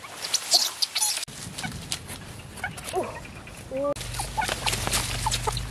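Chicken clucking a few short times, with the crackle and rustle of grass and bamboo leaves being pushed aside.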